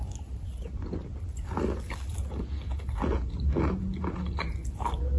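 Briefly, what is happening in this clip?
A person biting into a block of chalk and chewing it: a dense run of sharp crunches and crumbling clicks.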